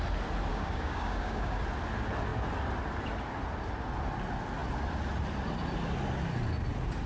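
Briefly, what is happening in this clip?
City road traffic.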